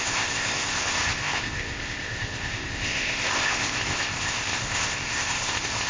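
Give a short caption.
Hamburger patty sizzling as it fries in a cast-iron skillet under a cast-iron burger press.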